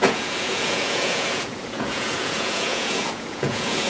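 A flat 1-inch oil-painting brush dragged across the canvas: faint scratchy strokes, each about a second and a half long, with short breaks between them.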